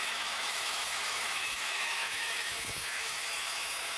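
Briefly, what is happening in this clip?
Handheld circular saw cutting through sheet metal: a continuous, harsh, high cutting noise.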